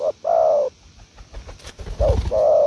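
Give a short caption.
Spotted dove cooing in short, rapid repeated coos.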